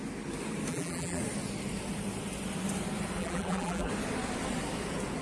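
Motorcycle engines running at idle: a steady low hum over street noise.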